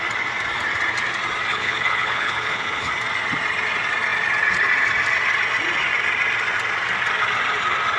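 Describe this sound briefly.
Model trains running on a layout: a steady whir of locomotive motors with wheels rolling along the track, a faint whine that wavers slightly in pitch.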